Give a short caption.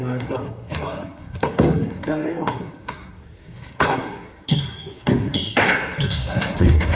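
Pickleball rally: paddles striking a hard plastic pickleball in quick, irregular exchanges, with the ball bouncing on a hardwood gym floor. The hits echo in the large gym.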